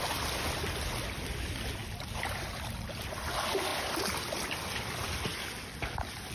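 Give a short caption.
Water rushing and splashing along the hull of a Catalina 40 sailboat under way, with wind on the microphone.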